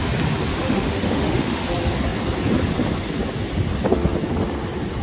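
Wind rumbling and buffeting on the microphone over the steady wash of surf.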